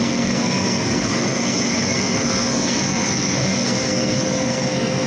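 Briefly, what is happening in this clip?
Steady rumble and rush of a passing express train's coaches and wheels on the rails, heard at close range from the doorway of a train on the adjacent track.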